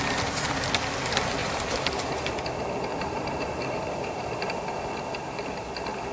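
Model railway coaches rolling along the track: a steady low running rumble with many small sharp clicks from the wheels passing over rail joints. About two seconds in, the sound turns muffled.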